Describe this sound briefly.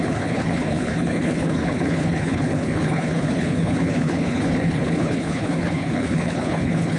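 Excavator's diesel engine running steadily, a constant low drone while its bucket holds the pipe.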